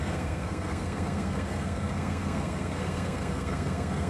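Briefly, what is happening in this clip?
Union Pacific diesel locomotive No. 8627 leading a coal train, running slowly past with a steady low engine drone and the rumble of the train on the rails, with a few short clicks.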